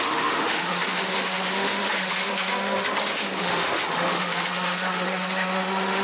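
Rally car engine held at high revs, heard from inside the cabin, with gravel and stones crackling and pinging against the underbody on a loose dirt surface. The revs dip briefly about three and a half seconds in, then come back up.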